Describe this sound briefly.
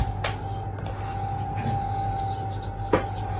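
Sharpening gear being handled on a work surface.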